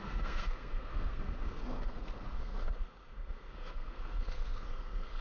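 Wind buffeting the microphone and surf whitewater splashing over a stand-up paddleboard as it crosses breaking waves, with a dull knock about two and a half seconds in.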